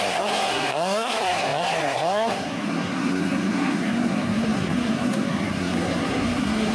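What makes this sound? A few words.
chainsaw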